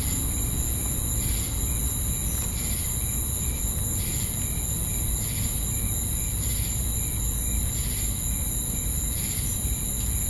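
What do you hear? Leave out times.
Night-time insect chorus from an added ambience track.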